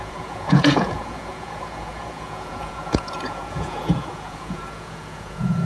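A ball python strikes at a rat: a sudden thump and rustle about half a second in, the loudest sound here, followed by a single sharp click and a few soft knocks.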